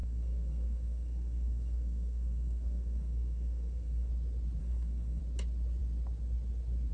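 Steady low background rumble, with one faint light click about five and a half seconds in.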